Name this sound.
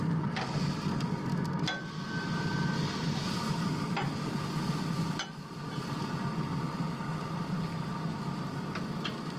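sizzling steak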